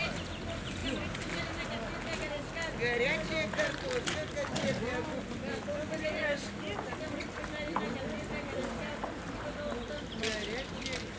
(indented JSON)
{
  "title": "Kotlas, Oblast d'Arkhangelsk, Russie - Pirojki",
  "date": "2013-05-20 15:19:00",
  "description": "ORTF stéréo system with pirojki jarenoe.",
  "latitude": "61.25",
  "longitude": "46.62",
  "altitude": "79",
  "timezone": "Europe/Moscow"
}